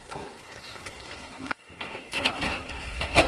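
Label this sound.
wheelbarrow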